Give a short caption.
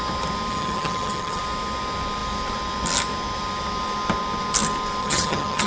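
Scattered light clicks and rattles of cables and terminal fittings being handled while battery leads are wired into a DC distribution busbar, over a steady background hum with a faint steady high tone.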